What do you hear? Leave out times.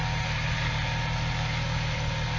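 Electric winch on an off-road vehicle running, a steady motor whine over the idling engine.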